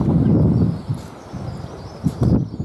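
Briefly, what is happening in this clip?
A large sliding workshop door is rolled shut along its track.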